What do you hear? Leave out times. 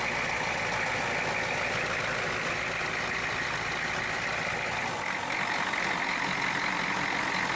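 Ford 6.9-litre IDI V8 diesel in a 1991 F-250 idling steadily, running smoothly without stalling, purring.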